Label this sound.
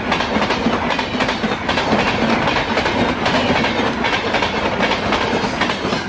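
train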